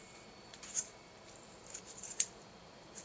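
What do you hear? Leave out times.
A few faint, sharp clicks and rustles of hands handling a small object at a table.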